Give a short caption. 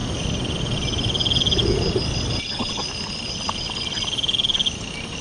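Night insects chirping in evenly repeating phrases.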